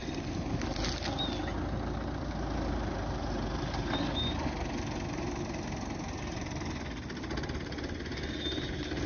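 Farm tractor's diesel engine idling steadily, a low even rumble, with the hitched straw-chopper not yet running.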